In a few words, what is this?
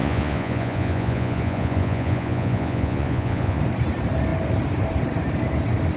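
wind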